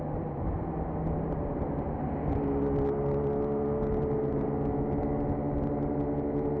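Motorcycle engine running under way at highway speed, with wind rush; about two and a half seconds in its note settles into a steady, stronger hum at constant revs.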